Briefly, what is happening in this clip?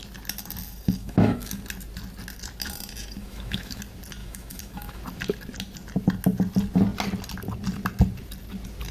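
Fingers poking and kneading clear slime in a glass dish.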